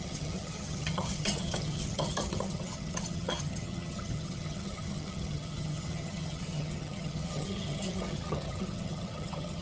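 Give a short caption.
Wooden spatula stirring and scraping a sweet mixture with sugar in an aluminium pot as it cooks, with a light sizzle and a steady low hum underneath.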